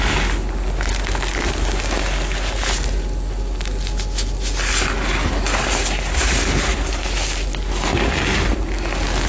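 BSN reformed gym chalk being crushed and crumbled by hand into loose powder: irregular crunching and crackling as the pressed chalk breaks up, with a louder crunch about seven and a half seconds in.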